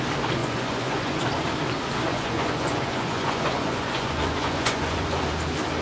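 Steady rain, with single drops ticking sharply here and there, and a low rumble coming in about halfway through.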